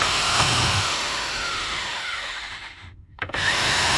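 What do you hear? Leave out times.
Corded electric hand drill boring small holes through a plastic jerrycan.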